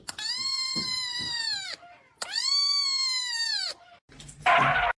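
Very young kitten meowing: two long, high-pitched meows, each about a second and a half, the pitch dropping at the end of each. A brief loud burst of noise follows near the end.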